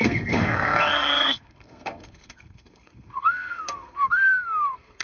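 Person whistling to a flock of Akkaraman sheep. The whistling opens as a warbling trill and ends with two rising-and-falling whistles near the end. A sheep bleats for about a second early on.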